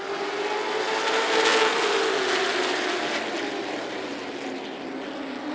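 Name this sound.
race cars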